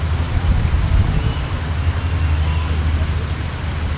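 Steady outdoor background noise: an even hiss over a low rumble, with faint distant voices.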